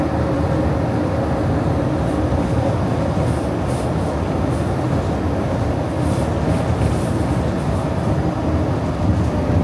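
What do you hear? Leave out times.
Walt Disney World monorail running steadily: an even rumble and rush of noise with a held motor whine above it.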